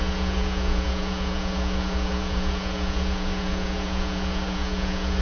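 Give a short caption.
Steady electrical hum of several fixed tones over constant hiss, with a low rumble that wavers under it, picked up by a wildlife camera's outdoor microphone. No eagle calls stand out.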